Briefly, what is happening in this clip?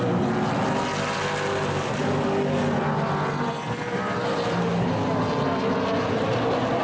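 A pack of Late Model stock cars racing on the oval, several V8 engines overlapping, their pitches rising and falling as the cars pass and go through the turns.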